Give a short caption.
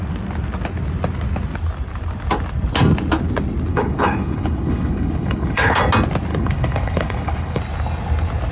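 Camp-cooking handling sounds over a steady faint patter of rain: soft scattered taps.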